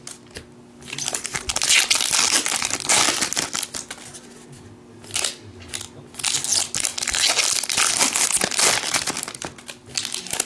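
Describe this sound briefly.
Foil wrappers of Topps Star Wars Galactic Files trading-card packs being torn open and crumpled by hand.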